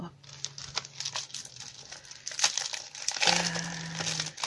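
Clear plastic packet of a clear photopolymer stamp set crinkling and crackling as it is handled, with a brief low hum about three and a half seconds in.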